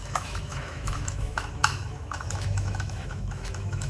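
Irregular light clicks and taps of a plastic computer mouse and a small screwdriver being picked up and handled on a desk, as the screwdriver is set into the mouse's screw.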